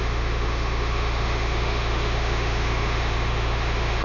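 Eastonmade Ultra log splitter's small gas engine idling steadily. About four seconds in there is one short, sharp wooden knock, as a split hickory piece is set on the stack.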